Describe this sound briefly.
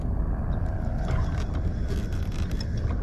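Bow-mounted electric trolling motor running with a steady low hum, with a few light clicks of fishing tackle.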